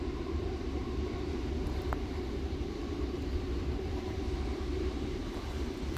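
Interior running noise of a Class 321/4 electric multiple unit: a steady low rumble with a broad hiss of the carriage on the move.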